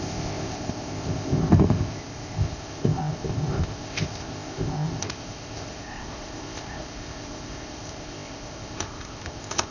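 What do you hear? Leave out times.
Car engine idling, heard from inside the cabin.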